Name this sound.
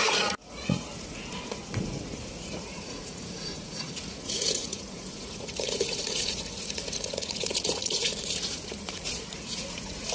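rice pouring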